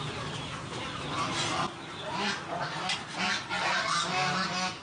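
Water splashing and squelching as a whole squid is rubbed and rinsed by hand in a large aluminium basin, with repeated short animal calls in the background.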